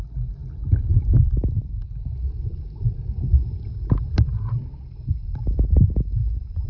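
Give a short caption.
Muffled underwater sound picked up by a submerged camera as a snorkeler swims: a low, churning rumble of water moving around the microphone, broken by many short clicks and bubbly pops.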